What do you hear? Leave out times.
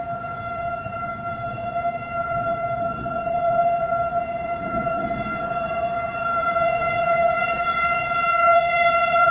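Federal Signal 2001-AC single-tone rotating electromechanical warning siren wailing at a steady, unchanging pitch.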